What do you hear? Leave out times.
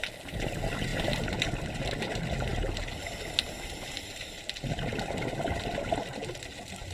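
Scuba diver's regulator breathing underwater.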